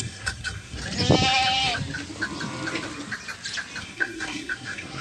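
Goats bleating: one loud, wavering bleat about a second in, and a shorter, lower bleat later.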